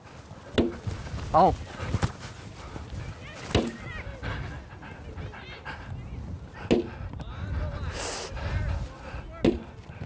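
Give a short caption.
A ball smacking into goalkeepers' gloved hands as it is thrown and caught around a circle.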